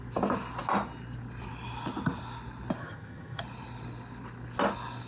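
Scattered clicks and light clanks of a metal ice cream scoop against a mixing bowl and a metal muffin tin while scooping muffin batter, the sharpest click about half a second in and another near the end.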